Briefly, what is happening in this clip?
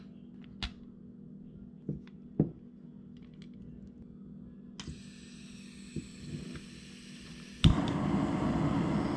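Butane torch head (S.W.D 202) on a butane canister.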